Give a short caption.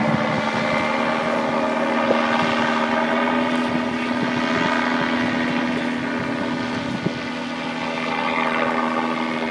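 Bulldog paramotor's Polini two-stroke engine and propeller droning overhead in flight, a steady pitched buzz.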